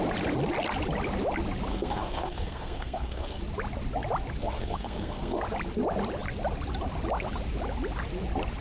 Neuville-sur-Seine, France - Bubbles
When ther's no flow, the Seine river is very muddy. It's sludgy ! It's slimy ! While I'm walking into this mud, enormous bubble emanate in a curious ascent. It smells very bad, it's probably methane and hydrogen sulfide.
1 August